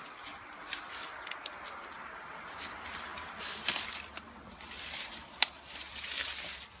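Footsteps on dry fallen leaves and twigs, with scattered sharp clicks and cracks; the loudest come about three and a half and five and a half seconds in.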